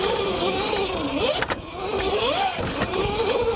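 Cake Kalk INK electric motocross bike's motor whining as it is ridden hard on a dirt track, the pitch rising and falling with the throttle and sweeping up sharply a couple of times. A single sharp knock comes a little after a second in.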